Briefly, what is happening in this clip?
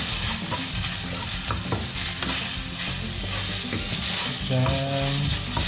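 Minced chicken, onion and garlic sizzling in a stone-coated nonstick pan while a wooden spatula stirs and scrapes through it, with a few light knocks of the spatula against the pan.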